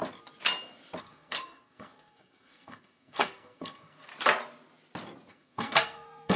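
Kitchen dishes and utensils knocking and clinking at an irregular pace, some strikes leaving a short ringing tone; one ring lasts longer near the end.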